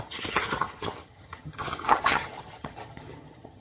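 A picture-book page being turned by hand: a run of short paper rustles and handling noises, fading out over the last second or so.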